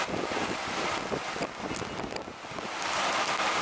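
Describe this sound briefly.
Wind buffeting the microphone on a moving motorboat, with faint, indistinct voices of passengers.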